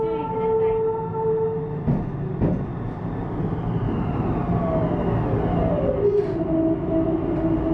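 Meitetsu limited-express train: a steady horn tone ends about one and a half seconds in, over the train's low running rumble. Then a tone slides down in pitch over a few seconds and settles lower.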